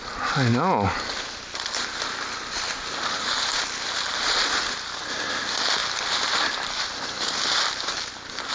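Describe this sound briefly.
Footsteps crunching and brush rustling as a hiker pushes downhill through dense undergrowth, in an uneven run of crackling steps.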